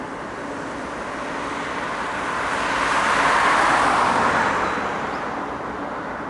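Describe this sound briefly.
A road vehicle passing close by.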